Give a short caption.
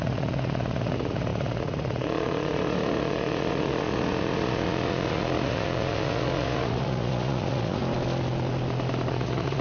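Suzuki Satria F150's ported single-cylinder four-stroke engine through a very loud open roadrace exhaust, heard from the rider's seat while riding.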